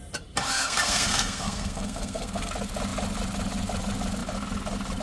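Ford Figo's 1.2-litre petrol four-cylinder engine cranked and catching about half a second in, then settling into a steady idle. The engine has a misfire in one cylinder that is being traced by unplugging cylinders one at a time.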